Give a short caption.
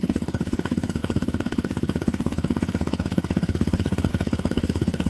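Motorcycle engine heard through a custom gatling-gun-style multi-barrel exhaust.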